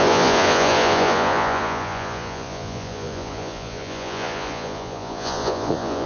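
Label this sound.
waves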